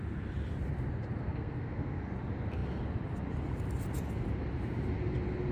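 Steady low rumbling background noise with rain falling, with no clear event standing out.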